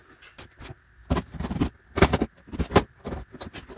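Cardboard box handled and set down on a workbench: a run of scrapes and knocks starting about a second in.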